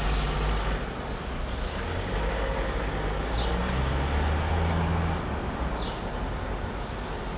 Berlin: Vermessungspunkt Friedelstraße / Maybachufer - Klangvermessung Kreuzkölln ::: 24.05.2011 ::: 10:27